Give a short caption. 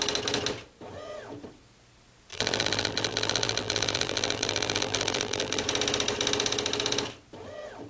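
IBM Wheelwriter 6 daisy-wheel typewriter printing lines of text under computer control, with long runs of rapid, machine-gun-fast character strikes.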